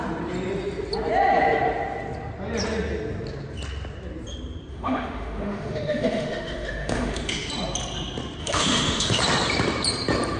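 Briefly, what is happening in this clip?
Badminton rally.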